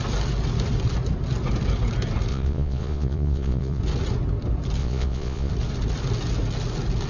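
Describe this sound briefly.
Steady road noise inside a moving car: engine and tyres on wet pavement, with rain hitting the windshield.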